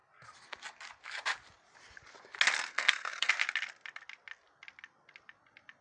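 Handling noise: rustling, scraping and clicking as the phone is moved and brushed in close against the motorcycle's frame. It is loudest about two and a half to four seconds in, then trails off into scattered light ticks.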